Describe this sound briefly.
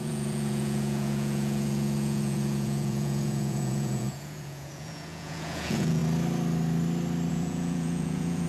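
Cummins ISX15 diesel of a Kenworth T800 tractor-trailer running steadily.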